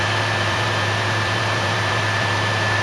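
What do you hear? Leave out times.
Well-drilling rig running steadily while it bores the well: a loud, even mechanical hum and hiss with a steady high whine over it.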